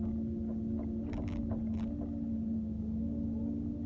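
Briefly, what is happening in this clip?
Doosan 140W excavator running steadily, its engine and hydraulic pump giving an even drone with a steady whine, while the bucket works soil and stones with scattered knocks.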